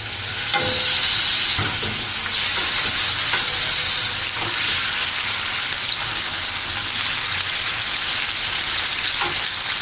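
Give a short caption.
Chicken breasts frying in hot oil in a nonstick grill pan on a gas burner.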